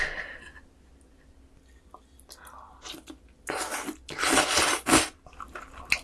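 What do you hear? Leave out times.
Close-miked eating of raw squid sashimi noodles in a thick sea cucumber intestine sauce. Several loud wet slurps.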